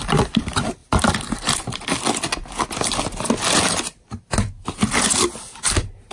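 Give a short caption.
Foil-wrapped Magic: The Gathering booster packs crinkling and rustling as they are handled, pulled from their box and stacked, with sharp tearing and crackling noises among the rustling and a few brief pauses.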